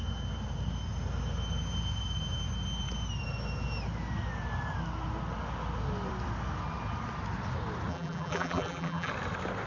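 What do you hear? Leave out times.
Twin 70 mm electric ducted fans of an RC A-10 jet whining in flight, their pitch stepping up and down with the throttle.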